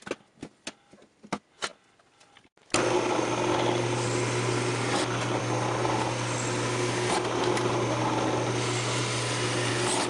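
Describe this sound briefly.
Scattered light metal clinks and taps on a steel ammo can.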